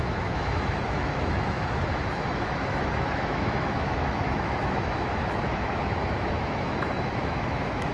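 Steady city traffic noise, an even rumble and hiss with no single vehicle standing out.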